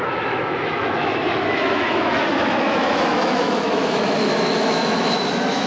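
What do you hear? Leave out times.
Jet airliner passing low overhead on approach to land.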